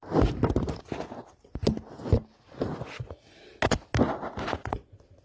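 Handling noise from a phone camera being picked up and set in place: a string of sharp knocks and clicks against the microphone, about seven, with soft rubbing and rustling between them and a softer rustle near the end.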